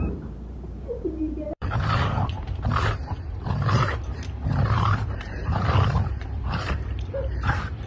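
A pet animal's short, rough calls, repeated about once a second. They start after an abrupt cut about two seconds in.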